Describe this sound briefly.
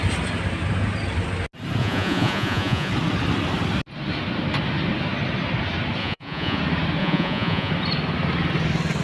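Steady street traffic noise, with motorbikes and cars passing on the road.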